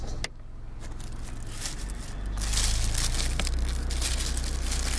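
Clear plastic wrapping being handled and crinkled, a rapid crackle that grows louder about halfway in, after a click about half a second in. A steady low hum runs underneath.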